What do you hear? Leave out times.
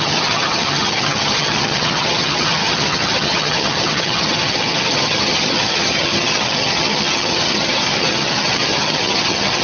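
Vertical band sawmill running steadily as its band blade saws lengthwise through a log.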